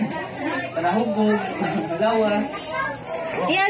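Chatter of several people's voices, with a louder, higher-pitched voice rising near the end.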